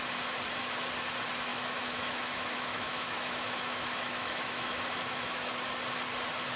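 Heat gun running steadily, its fan motor humming under a loud rush of hot air, held close to the microphone while it softens the adhesive holding a headlight lens cover.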